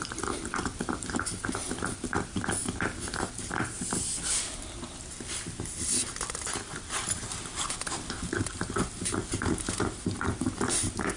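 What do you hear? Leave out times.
Corgi gnawing a deer antler: teeth clicking and scraping on hard antler in runs of rapid clicks with short pauses.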